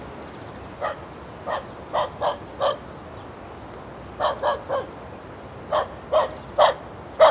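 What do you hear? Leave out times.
A dog barking, about fifteen short barks, some single and some in quick runs of two to four.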